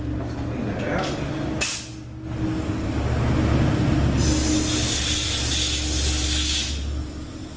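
Compressed-air blow gun hissing in blasts against an aluminium 45RFE transmission valve body, clearing it of drilling chips: a short blast about one and a half seconds in, a longer one of about two seconds midway, and another short one near the end.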